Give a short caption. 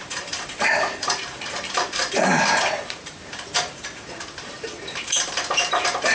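Metal clinking and ticking of a Vespa scooter exhaust and its fittings being screwed onto the aerator's engine by hand. It comes as irregular small clicks.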